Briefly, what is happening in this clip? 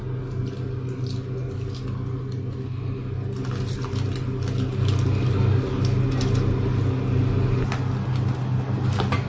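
Wet cake batter being poured and stirred with a silicone spatula in a glass bowl.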